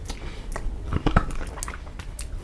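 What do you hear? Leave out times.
Close-miked chewing and wet lip-smacking of a person eating pork and rice by hand.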